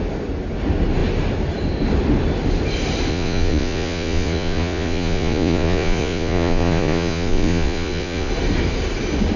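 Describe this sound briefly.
New York City Subway 6 train running at speed, a loud steady rumble of wheels on rail with a few sharp clicks over rail joints.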